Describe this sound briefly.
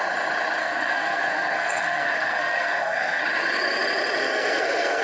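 Radio-controlled bulldozer running as it pushes stone dust: a steady mechanical whine with several pitched tones.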